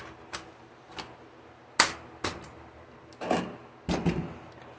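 A string of sharp clicks and knocks from a polymer PMAG rifle magazine being handled against an AR-style rifle and a bench mat, the loudest knock about two seconds in and a rattly cluster near the end.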